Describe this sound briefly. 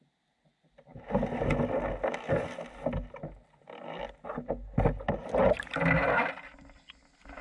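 Water sloshing and splashing around a GoPro camera as the wire-mesh minnow trap holding it is hauled up out of a creek, with many knocks and scrapes of the camera and trap.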